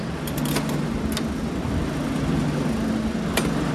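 Chrome crank of a coin-operated bouncy-ball vending machine being turned, giving a cluster of sharp metal clicks, then single clicks about one and a half seconds in and near the end as the ball comes out of the chute. A steady low machine hum runs underneath.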